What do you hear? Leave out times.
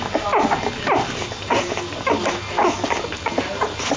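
Nursing puppies squeaking and whimpering at the teat.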